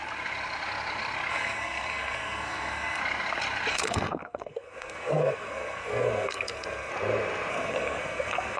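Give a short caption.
Sound of a camera underwater.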